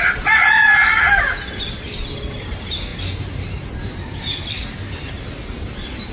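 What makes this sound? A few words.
rooster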